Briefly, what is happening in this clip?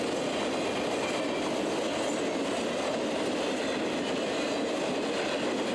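An intermodal train of Triple Crown highway trailers on rail bogies rolls past, its wheels clattering over the rails.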